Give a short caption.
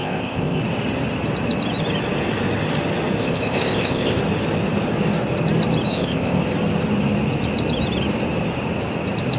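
Small grassland bird known locally as klik-klik or ciblek sawah singing.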